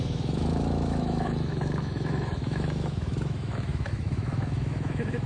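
Motorcycle engine running steadily while driving a motorbike-powered becak (passenger tricycle cart) along the road.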